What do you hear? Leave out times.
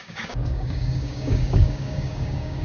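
A dog panting in quick, evenly spaced breaths.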